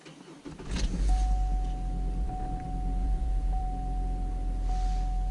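Car engine cranking and catching about half a second in, then settling into a steady cold-start fast idle of about 1,050 rpm. A thin high tone runs over it, breaking briefly about once a second.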